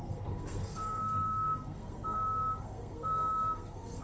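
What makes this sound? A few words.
backup alarm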